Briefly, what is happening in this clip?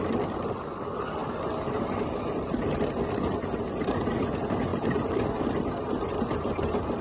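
Traxxas Stampede RC monster truck driving, heard from a camera mounted on its body: a steady, rough rush of drivetrain and tyre noise as it rolls over gravel and pavement.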